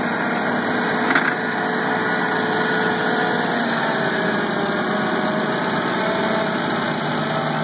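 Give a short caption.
Allis-Chalmers 190 tractor's six-cylinder gasoline engine idling steadily.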